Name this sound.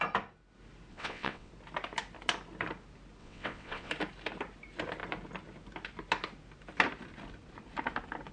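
frozen blueberries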